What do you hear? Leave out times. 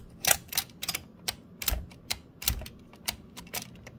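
Toshiba BW-3112 Japanese kanji typewriter mechanism clicking as it is worked, its escapement stepping.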